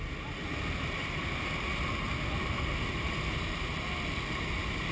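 Steady rush of wind and aircraft engine noise at the open door of a skydiving plane in flight, buffeting the camera microphone.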